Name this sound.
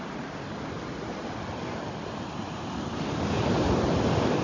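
ocean waves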